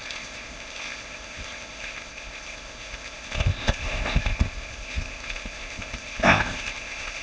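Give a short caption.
Water rushing and splashing along the hull of a sailing kayak under way in light chop, with three louder bouts of slapping as waves hit the hull and outrigger float.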